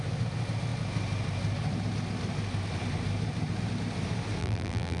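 Nelson Racing Engines 427-cubic-inch (7-litre) LSX twin-turbo V8 in a Mosler MT900 idling steadily at the exhaust tips. The idle is even, mellow and stock-sounding.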